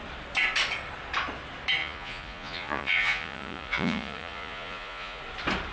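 Irregular metal clinks and knocks, about eight of them, as a cast steering knuckle and wheel-bearing parts are handled and set down on a concrete floor, over a steady low hum.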